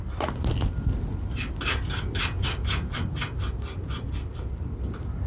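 Small metal hardware on a garage door extension spring's safety cable being worked by hand. A single sharp click under half a second in is followed by an even run of short scraping clicks, about six a second, that fade near the end.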